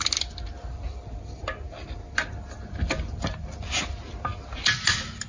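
Click-type torque wrench on a van's wheel bolt: scattered ticks as the socket and ratchet are worked onto the bolt, then a sharp loud click near the end as the wrench trips at its set torque of 150, the bolt fully tightened. A quick run of ratchet clicks follows.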